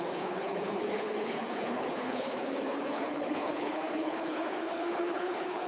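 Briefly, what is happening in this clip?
Moscow Metro train's electric traction motors whining in a chord of tones.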